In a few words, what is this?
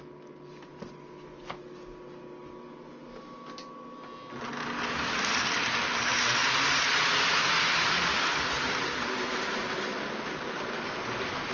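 model train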